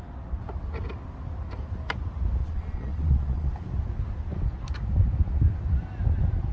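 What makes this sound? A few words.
handles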